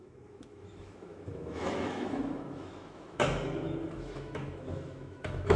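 A handleless hinged access panel over a pipe riser is swung shut. There is a rustle of movement, then a thump about three seconds in, and a couple of light clicks near the end as the panel is pressed closed.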